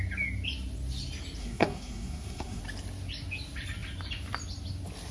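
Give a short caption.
Small birds chirping here and there over a steady low hum, with light handling of a plastic lamp and its cardboard box.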